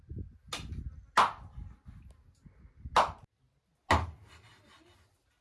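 Chopping: four sharp blows, three of them loud and about a second apart in the middle of the stretch, with low rustling handling noise between them.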